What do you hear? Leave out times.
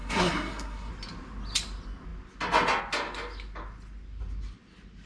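Steel sheet-metal panel being bent by hand with a gripping hand tool to fold up its edge lips: scattered metallic clicks and clanks, with several louder scraping, rattling passages as the panel shifts on the bench.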